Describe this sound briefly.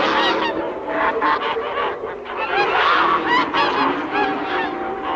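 A flock of geese honking.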